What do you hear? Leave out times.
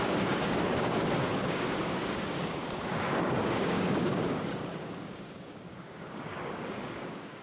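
Sea waves washing in.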